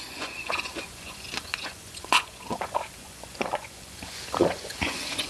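Close-miked mouth sounds: chewing with small wet clicks, then swallowing sips from a glass near the end.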